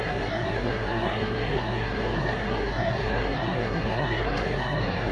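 Steady background hum with an even hiss, a constant mechanical drone that does not change.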